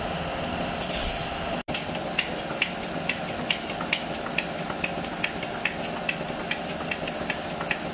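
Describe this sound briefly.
Steady hiss of workshop background noise.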